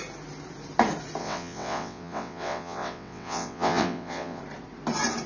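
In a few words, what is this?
spoon stirring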